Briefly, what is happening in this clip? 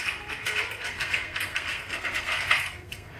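Ratchet wrench clicking in quick runs as the rear axle nut is loosened to take off a training wheel.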